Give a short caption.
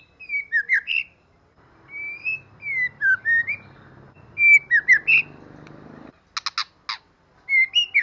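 White-rumped shama singing: a string of varied clear whistles, chirps and glides.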